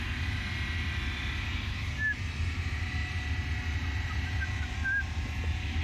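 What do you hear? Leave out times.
Distant machinery drone: a steady low rumble with a faint high whine.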